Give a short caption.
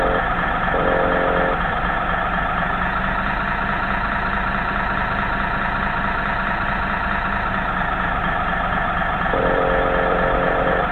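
Simulated diesel engine sound from a remote-controlled model Scania truck's onboard sound module, idling steadily, with a lower tone cutting in and out in short stretches.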